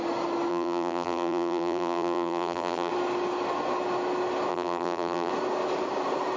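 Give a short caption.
Shin-Keisei 500-series electric car's nose-suspended traction motors whining under the steady rumble of wheels on rail. The whine rises slowly in pitch as the train gathers speed.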